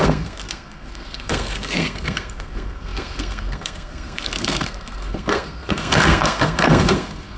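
A cardboard box being slit open with a box cutter and its flaps pulled back: scattered scrapes, taps and rustles of cardboard, with a louder run of knocks and tearing about five and a half to six and a half seconds in.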